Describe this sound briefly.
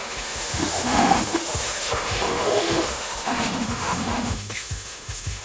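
Water jetting from a garden hose.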